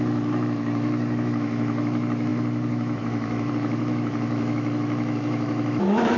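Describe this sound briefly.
Audi R8's engine cold-started.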